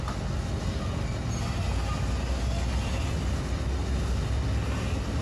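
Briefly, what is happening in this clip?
Hyundai 220LC-9S crawler excavator's diesel engine running with a steady low rumble while the machine swings its upper body round.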